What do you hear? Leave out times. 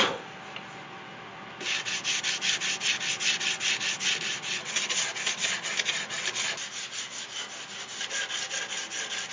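150-grit sandpaper rubbing by hand along a wooden gunstock in quick, even back-and-forth strokes.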